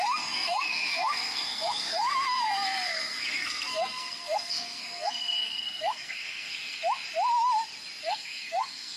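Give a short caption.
Whistled bird calls: notes that glide up and down, quick runs of short rising notes and higher chirps, over a steady high-pitched tone.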